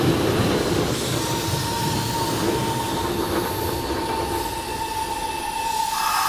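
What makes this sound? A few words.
train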